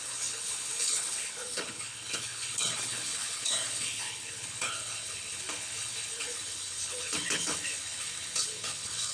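Eggplant and tomato pieces sizzling as they fry in oil in a metal karahi, with a spatula stirring them and scraping and clicking against the pan several times, loudest a little past the middle.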